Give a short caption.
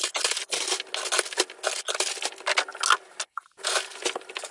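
Rustling and crinkling of material being handled up close, with scattered clicks and taps and a few short pauses.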